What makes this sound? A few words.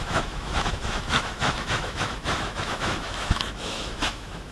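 towel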